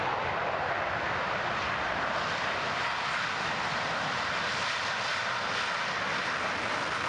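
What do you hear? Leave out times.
Lockheed Martin F-22A Raptor's twin Pratt & Whitney F119 turbofan engines running at takeoff power through the takeoff roll and liftoff.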